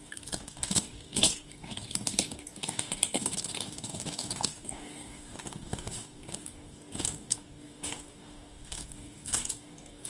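Home-canned silver carp in tomato sauce sliding and dripping out of an upturned glass jar onto a glass plate: irregular wet drips and splats, with a few louder clusters as the jar is shaken.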